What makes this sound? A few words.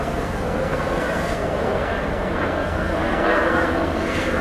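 car engine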